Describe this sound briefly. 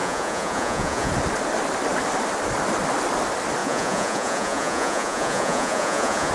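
Small creek in flood after heavy rain, fast muddy water rushing steadily along its stone-walled channel.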